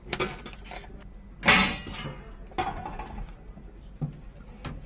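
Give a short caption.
Clatter of food-truck kitchen work: utensils, lids and takeaway containers knocked against stainless steel in scattered clicks and knocks.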